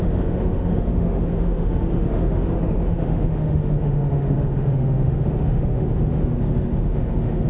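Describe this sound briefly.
Snowmobile engine running steadily at trail speed, heard from the rider's seat, its pitch rising and falling gently with the throttle.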